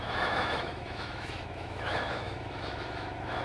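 Royal Enfield Himalayan's single-cylinder engine running at low revs on a muddy trail, with a noisy rush swelling up three times.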